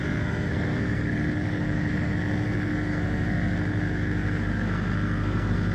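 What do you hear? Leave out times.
Caterpillar marine diesel engine running at a steady idle, heard close up in a boat's engine room.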